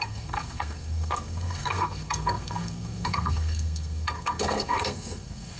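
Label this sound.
wrench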